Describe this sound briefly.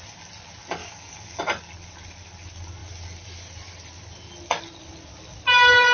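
Sliced onions and panch phoron sizzling in mustard oil in a steel kadhai, stirred with a metal spoon that clicks and scrapes against the pan a few times.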